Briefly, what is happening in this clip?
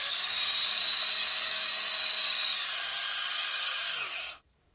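Small handheld rotary tool running at high speed with a piece of EVA foam mounted on its shaft, shaping the foam.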